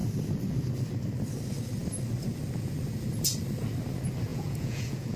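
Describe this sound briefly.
Potter's wheel running with a steady low hum as wet clay is thrown into a tall vase.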